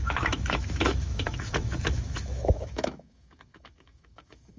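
Socket ratchet with a long extension clicking in quick irregular runs as bolts on a car's engine mount are turned. About three seconds in the sound drops suddenly to faint, sparse ticking.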